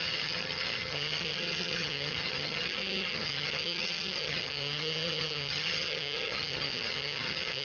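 Tricopter's brushless motors and propellers running, their whine rising and falling in pitch about once a second. The flight controller is speeding and slowing the motors to counter the frame being tilted by hand: its stabilisation response at work.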